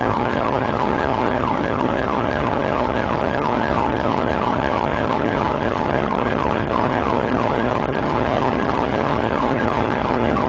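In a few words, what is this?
police siren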